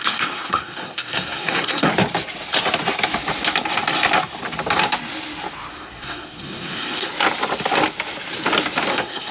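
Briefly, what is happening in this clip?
Crinkling and rustling of a diamond-painting canvas's plastic film and paper wrapping as the rolled canvas is unrolled and smoothed flat by hand, with many small sharp crackles throughout.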